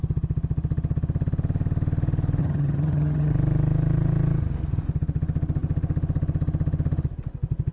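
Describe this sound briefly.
Kawasaki Estrella's single-cylinder engine running as the bike rides along, heard from the saddle.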